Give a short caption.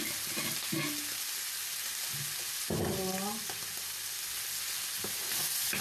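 Beef sizzling as it fries in a pan, stirred with a utensil that clicks and scrapes against the pan.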